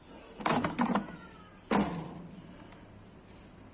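Control dials of a Haier air fryer being turned to set it: a cluster of clicks about a second in, one sharp click at two seconds, then a quick run of small ticks near the end as a dial is turned.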